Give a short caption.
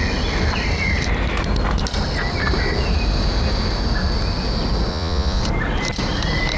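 Outdoor garden ambience: small birds chirping in short calls, with scattered clicks and light steps on a pebble-concrete patio as someone walks with the camera.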